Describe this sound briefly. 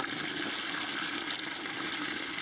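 A steady stream of water pouring into a bucket of whole wheat grain, filling it to soak the grain.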